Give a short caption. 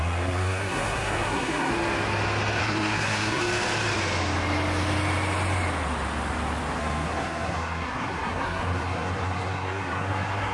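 City traffic: cars passing close by through an intersection, tyre and engine noise throughout.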